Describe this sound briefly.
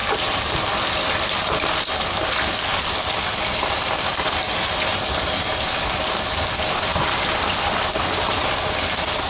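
Youtiao dough sticks deep-frying in hot oil over medium-high heat.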